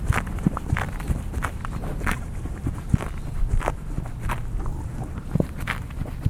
Horse Graze 1
Recording of a horse grazing a grass in a field
animal, chew, chewing, eat, eating, grass, graze, horse